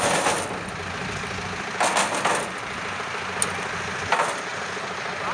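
A combine harvester's engine idling steadily, with a few sharp knocks and clanks of the metal ramp rails being shifted into place, about two seconds in and again a couple of seconds later.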